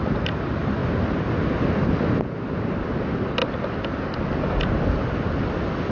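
Wind buffeting the camera microphone, a steady rushing noise over the lapping of harbour water. A few faint short ticks, and one sharp knock about two and a half seconds in.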